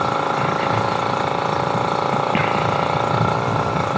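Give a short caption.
Kawasaki Ninja RR's 150 cc two-stroke single engine running at steady revs through its stock exhaust while the bike cruises, the pitch holding level.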